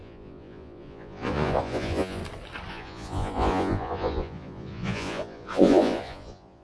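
A salmon splashing in shallow river water at the bank as it is held and unhooked by hand. The splashing comes in several bursts, the loudest about five and a half seconds in as the fish kicks free.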